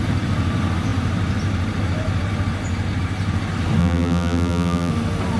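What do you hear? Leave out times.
Cat 320C hydraulic excavator's diesel engine running steadily while the machine swings its boom.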